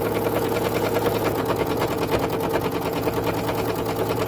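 Domestic sewing machine running at a steady speed for free-motion stitching. Its needle strokes make a rapid, even clatter over a steady motor hum.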